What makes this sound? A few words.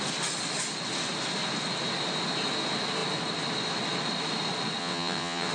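machinery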